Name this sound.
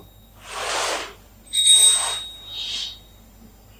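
bell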